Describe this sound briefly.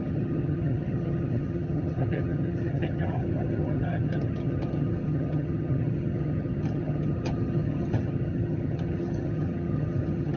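Jet airliner flight simulator's engine and airflow sound: a steady low rumble with a thin steady whine above it. Scattered faint clicks and creaks sound through it.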